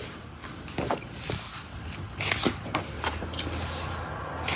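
Pages of a large hardcover book being turned, with soft paper rustles and a hand brushing over the paper.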